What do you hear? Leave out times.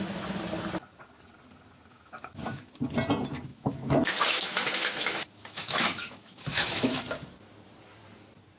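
A string of kitchen sounds.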